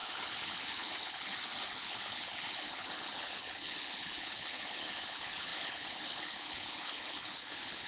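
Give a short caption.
CNC plasma cutter's arc hissing steadily as it cuts steel plate.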